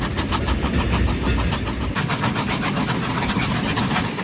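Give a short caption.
Model train tank wagons rolling along sectional track, their wheels making a rapid, steady clicking over the rail joints. The clatter grows louder and softer in stretches.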